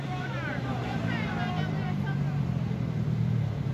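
A motor vehicle engine running steadily with a low drone that fades out near the end, under people's voices talking.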